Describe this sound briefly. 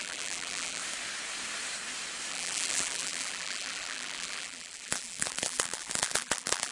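A ground firework hissing steadily as it sprays sparks.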